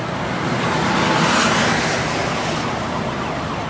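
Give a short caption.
Night street traffic.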